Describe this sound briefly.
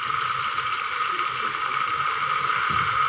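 Chicken feet frying in a wok over a portable gas stove: a steady sizzle.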